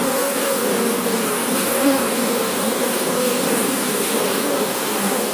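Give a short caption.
A mass of Asian honeybees (Apis cerana) buzzing in a steady, slightly wavering hum from a colony opened up for splitting.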